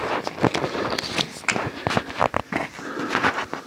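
Irregular crunching and knocking of someone moving over and among a pile of charred wooden boards and loose rock, with many sharp clicks; the loudest knock comes about three and a half seconds in.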